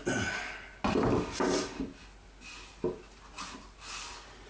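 Plywood drawer panels knocking and scraping together as a drawer box is fitted by hand: a few short, sudden knocks, the loudest pair about one to one and a half seconds in.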